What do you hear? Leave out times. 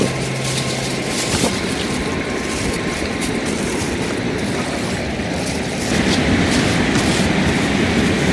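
Aluminium foil crinkling and rustling as it is folded into a parcel, over the steady rush of a mountain river.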